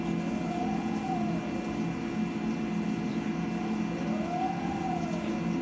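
CNC vertical mill running a program with flood coolant spraying onto the workpiece: a steady machine hum and whine with several held tones over a hiss, and twice a whine that rises and then falls.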